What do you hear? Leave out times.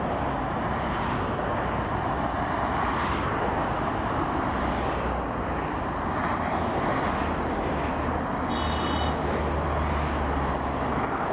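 Heavy, continuous traffic on the eleven-lane M30 motorway: a steady stream of vehicles passing, loud enough to read about 80 to 83 dB on a sound level meter beside the road.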